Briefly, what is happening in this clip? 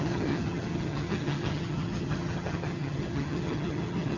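Herzog ballast gondola cars of a freight train rolling past at steady speed, their steel wheels rumbling and clicking on the rails, with a steady low hum underneath.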